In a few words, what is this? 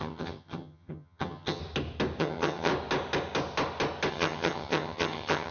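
hammer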